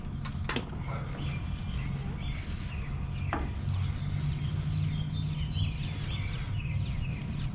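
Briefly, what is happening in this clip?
A semi-trailer wheel hub turned by hand on its spindle while the spindle nut is run up by hand, pushing the new REV HD wheel seal up onto the spindle shoulder. There are three sharp clicks spread through it, over a steady low hum.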